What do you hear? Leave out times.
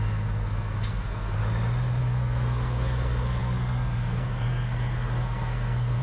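Diesel engine of a Peterbilt semi truck heard from inside the cab, running with a steady low drone as it drives at low speed.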